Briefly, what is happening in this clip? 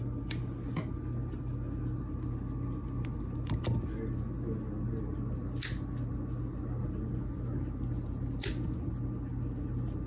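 Butcher's twine being cut off a roast beef.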